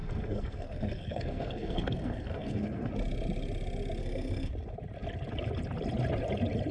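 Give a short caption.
Scuba divers breathing underwater through regulators: a continuous rumble of exhaled bubbles.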